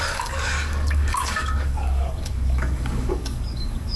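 Vodka poured from a glass bottle into a small drinking glass: a short trickle and splash with small glassy clicks, mostly in the first second or two.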